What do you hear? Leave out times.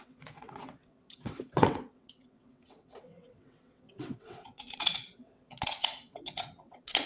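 Cooked snow crab shells being cracked and broken apart by hand, with close-up chewing: a run of irregular sharp cracks and crunches.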